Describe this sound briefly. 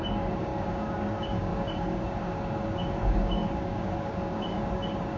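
CNC vertical machining center running a touch-probe cycle with its long-stylus spindle probe.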